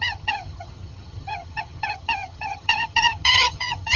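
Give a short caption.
Rabbit squeaking.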